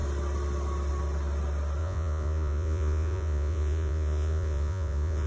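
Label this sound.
diesel engine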